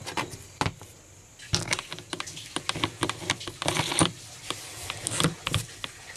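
Irregular small clicks and light clatter of parts being handled and fitted onto an angle grinder's threaded spindle while a stack of cloth buffing discs is put on.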